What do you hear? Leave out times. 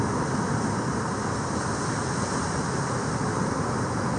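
Steady outdoor background noise, with a motor vehicle passing.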